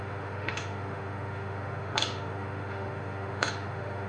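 A person's mouth making exaggerated chewing movements in imitation of a camel: three short wet lip smacks about a second and a half apart, over a steady low hum.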